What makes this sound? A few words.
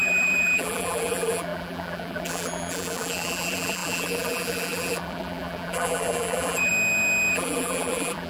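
stepper motor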